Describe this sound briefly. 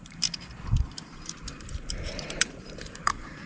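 Metal climbing rack jingling: carabiners, cams and nuts on a harness clinking against each other in short, irregular clicks as the climber moves.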